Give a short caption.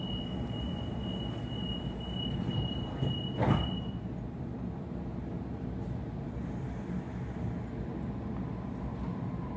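Sydney Trains Waratah A set at a platform.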